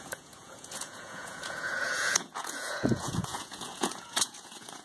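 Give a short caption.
Clear plastic shrink-wrap being torn and peeled off a cardboard smartphone box, crinkling and crackling, with many small irregular clicks as the film is pulled and the box is handled.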